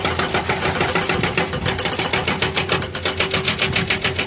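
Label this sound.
hydraulic breaker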